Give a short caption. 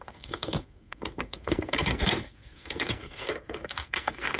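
Paper crinkling and rustling, with many small clicks and taps, as a paper-wrapped package is handled, coming in irregular clusters.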